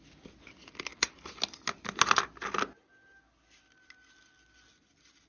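A hard plastic toy container being handled and opened: a quick run of sharp plastic clicks and crackles lasting about two seconds, cutting off abruptly about two and a half seconds in.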